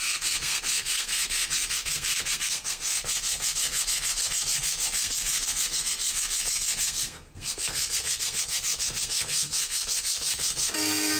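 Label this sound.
rotary tool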